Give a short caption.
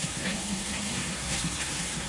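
Kitchen faucet running steadily into the sink, with hands moving under the stream and a few faint clicks.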